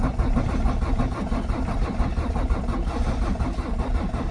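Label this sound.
car starter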